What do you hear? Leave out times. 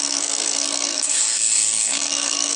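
Small electric angle grinder with a thin cut-off (zip cut) disc running, quickly touching up the teeth of a portable bandsaw mill's blade one after another.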